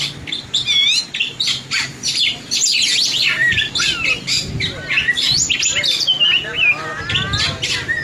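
Caged oriental magpie-robin (kacer) singing a fast, varied run of high chirps and whistled notes that sweep up and down, with a quick series of short falling notes about three-quarters of the way through.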